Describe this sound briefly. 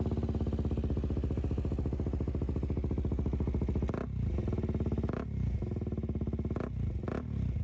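A KTM motorcycle's single-cylinder engine runs loud and steady through an aftermarket Akrapovič slip-on exhaust.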